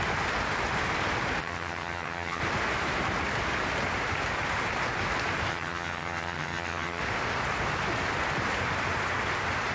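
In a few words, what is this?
audience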